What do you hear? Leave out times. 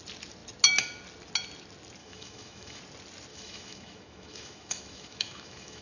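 Stir-frying in a wok: a metal utensil clinks and taps against the pan with a ringing note, over a faint sizzle.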